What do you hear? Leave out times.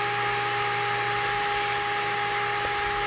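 Seamer Down Now 200 Series carpet seaming tool running with a steady motor whine.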